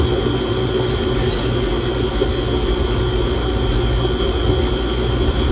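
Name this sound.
vape pen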